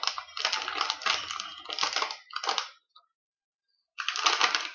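Plastic snack bag crinkling and rustling as it is opened and handled, the crisp snacks inside rattling, in bursts, with a break of about a second midway.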